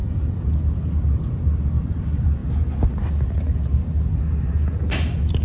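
Steady low outdoor rumble, with a brief rushing noise about five seconds in.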